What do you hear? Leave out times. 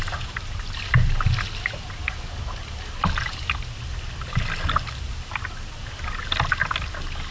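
Kayak paddling on calm water: a double-bladed paddle dipping and dripping in scattered small splashes and ticks, over a low rumble of water against the plastic hull.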